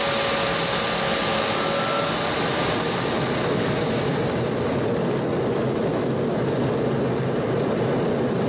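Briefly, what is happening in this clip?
Cabin noise of an Embraer 170 airliner with its GE CF34 turbofans running as it moves onto the runway for takeoff.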